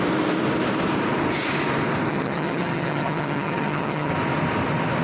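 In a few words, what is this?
machinery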